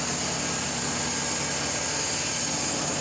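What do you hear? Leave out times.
The Mitsubishi S12A2 V12 diesel engine of a Kohler 760 kW standby generator set running steadily at constant speed.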